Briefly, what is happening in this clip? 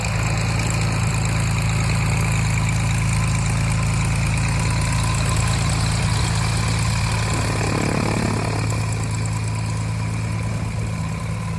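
An engine idling steadily with a low hum.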